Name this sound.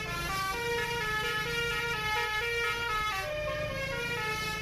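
bus horn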